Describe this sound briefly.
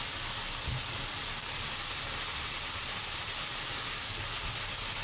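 Minced chilies frying in oil in a wok: a steady sizzle as a spatula stirs them.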